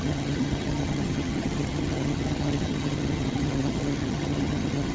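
Steady engine and airflow noise inside a passenger jet's cabin on approach to landing: a low rumble with a steady hum running under it.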